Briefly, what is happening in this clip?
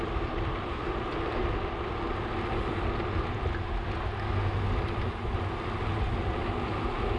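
Steady rush of wind on a handlebar-mounted camera's microphone, with road bike tyre noise, while riding in a fast group.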